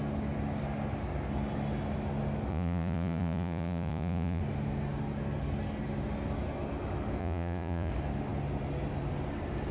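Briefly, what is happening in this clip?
Steady low drone of low-flying helicopters, mixed with road traffic noise.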